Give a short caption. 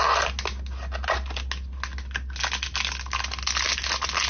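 Cardboard packaging handled close to the microphone: sharp clicks and taps as a small cardboard box is handled and its flaps opened.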